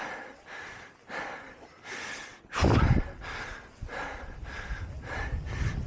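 A skier breathing hard and fast close to the microphone, heavy breaths about once a second, while working free of deep powder after getting stuck. About two and a half seconds in there is one loud rustling thump, and a low rumble of movement through snow follows.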